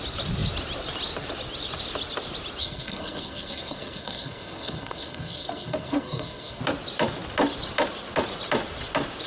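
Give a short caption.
Hammer driving large nails into a wooden log beam.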